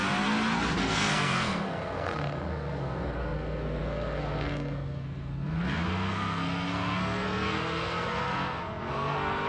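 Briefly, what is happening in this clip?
A car and a pickup truck launch from a street-race start line.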